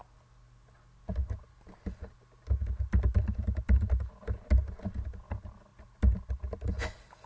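Typing on a computer keyboard: a quick run of key clicks that starts about a second in and stops shortly before the end, with a couple of louder key strikes among them.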